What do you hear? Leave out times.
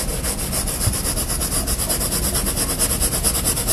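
Faber-Castell Polychromos colored pencil shading on sketchbook paper: many quick rubbing strokes, stopping briefly a few times as the pencil lifts.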